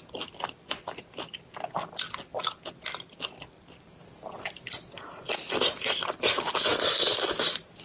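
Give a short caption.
Close-miked eating of raw shrimp in chili marinade: wet biting, crunching and chewing with many small sharp clicks of mouth and teeth.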